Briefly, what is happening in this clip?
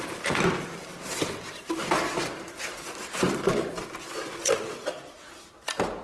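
Handling noise from a cardboard graphics-card box and its foam insert as the card is lifted out: scattered sharp knocks and taps among rustles and scrapes.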